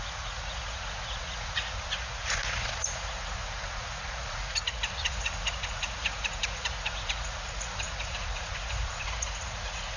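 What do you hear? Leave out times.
Small songbirds giving short, sharp chip calls.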